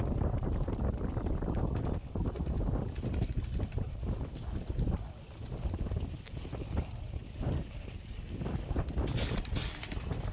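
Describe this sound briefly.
Wind buffeting the camera microphone over the steady hiss of skis sliding on groomed snow while towed up a drag lift, with a few faint brief high squeaks.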